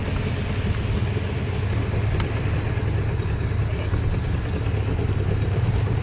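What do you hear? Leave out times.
A boat's outboard motor running under way.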